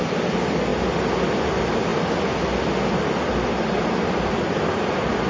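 Rough Atlantic surf breaking on the shore: a loud, steady roar of churning waves with no single crash standing out.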